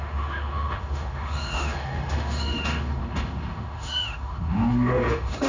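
Young kittens mewing: a few thin, high-pitched mews, then a lower, longer meow near the end, over a steady low hum.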